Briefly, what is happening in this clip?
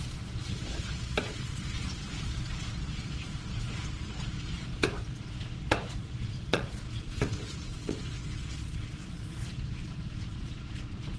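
Chopped meat frying and sizzling steadily in a pan while a wooden spatula stirs it.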